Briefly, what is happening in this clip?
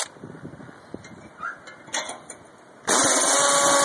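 Electric drill boring into the brick wall at the edge of a metal wall vent cap.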